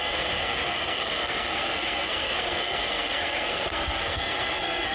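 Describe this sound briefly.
A steady mechanical hum, like a fan running, carrying several faint held tones.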